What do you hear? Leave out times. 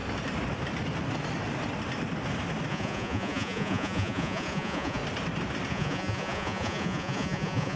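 Freight train cars, autoracks and boxcars, rolling past: a steady noise of steel wheels on rail with frequent light clicks.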